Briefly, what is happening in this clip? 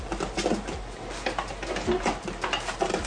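Butcher paper crinkling and an aluminium foil pan rattling and knocking against the inside of a plastic cooler as wrapped meat is handled, in a run of short irregular clicks and rustles.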